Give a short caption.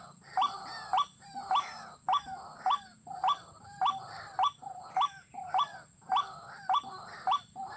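White-breasted waterhen calling.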